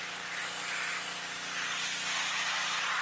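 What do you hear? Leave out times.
Pressure washer blasting a jet of water along a car's rear-window rubber seal: a steady loud hiss of the spray over the even hum of the washer's motor and pump.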